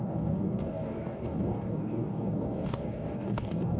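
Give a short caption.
Steady engine and tyre noise of a car cruising on an expressway, heard inside the cabin.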